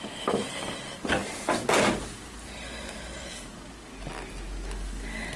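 Clear plastic blister tray of a trading-card box being handled: a few light clicks, then one louder crackle of plastic a little over one and a half seconds in.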